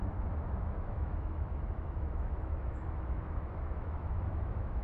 Diegem, the abandoned house.
Diegem, la maison abandonnée.
Machelen, Belgium, 25 November 2008